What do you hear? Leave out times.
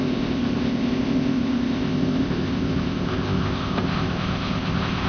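Kawasaki Z1000 inline-four engine in a converted Yamaha Raptor 700 quad, heard on board while riding.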